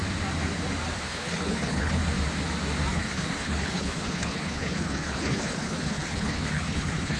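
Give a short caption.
Steady low wind rumble on the microphone, with water sounds from a kayak being paddled across a lake.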